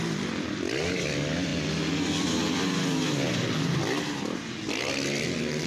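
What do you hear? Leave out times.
Several motocross bikes racing, their engines revving up and dropping back over and over, overlapping pitches rising and falling.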